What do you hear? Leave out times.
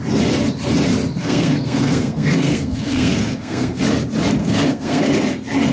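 Foam paint roller rolling unthinned two-pack epoxy primer onto a car bonnet.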